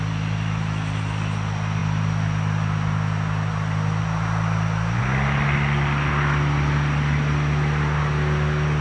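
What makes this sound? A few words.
hum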